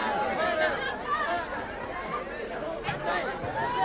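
Crowd chatter: many people talking at once, at a moderate level.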